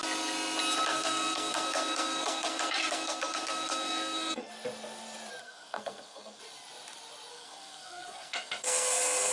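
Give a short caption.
Hammer tapping on a wooden frame in rapid strokes.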